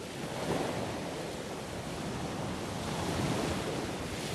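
Rough sea surf breaking on a sandy beach: a steady rush of water that swells about half a second in and again near the end as waves crash, with wind buffeting the microphone.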